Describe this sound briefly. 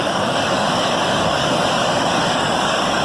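Ocean surf breaking on a rocky shore.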